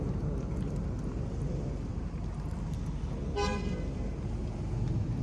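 A single short car-horn toot about three and a half seconds in, over a steady low rumble of traffic.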